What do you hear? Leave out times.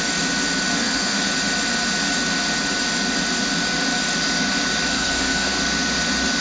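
TIG welding arc burning steadily on stainless steel, powered by an Everlast inverter welder: an even hiss with a thin steady high whine.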